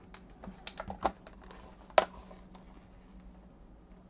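Plastic card packaging and cards being handled by hand, giving a scatter of light clicks and taps, the sharpest just over two seconds in.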